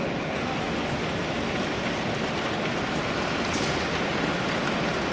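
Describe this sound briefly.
Steady rushing noise of a busy exhibition hall, with no distinct event standing out.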